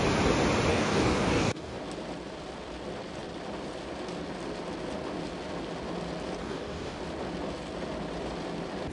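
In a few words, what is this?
river and rain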